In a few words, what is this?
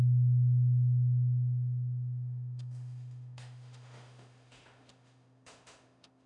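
drone tone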